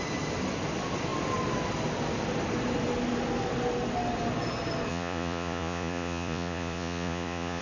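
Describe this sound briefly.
A Southeastern Class 375 Electrostar electric multiple-unit train slowing to a stop at the platform, its loud running noise carrying a whine that falls steadily in pitch as it brakes. A few sharp clicks follow.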